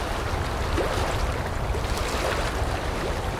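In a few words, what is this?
water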